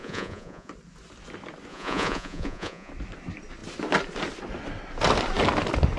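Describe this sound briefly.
Handling noise.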